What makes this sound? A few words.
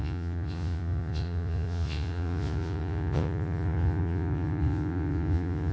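ambient drone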